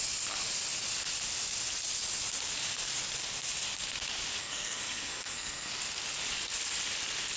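Foil parcel of duck and potatoes sizzling on a hot hearth stone beside a wood fire: a steady hiss with four sharp pops, the loudest near the end.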